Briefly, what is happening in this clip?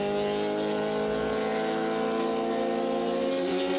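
Race car engines at full throttle.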